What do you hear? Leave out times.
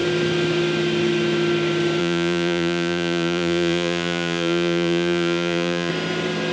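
Heavy truck-mounted engine running steadily at raised revs.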